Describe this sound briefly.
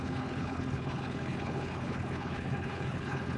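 New Holland 5500 Turbo tractor's diesel engine, fitted with a modified fuel injection pump, running steadily as the tractor drives, heard from the driver's platform.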